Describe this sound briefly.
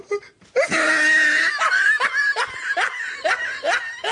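Laughter.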